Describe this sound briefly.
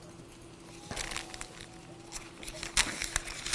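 Thin Bible pages rustling in short bursts as they are leafed through, several times over. Faint high wavering calls sound now and then in the background.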